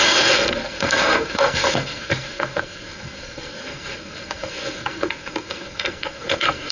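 Fabric rustling for about a second, then scattered light clicks and taps that come more often near the end, as fabric pieces are handled and set up at a sewing machine.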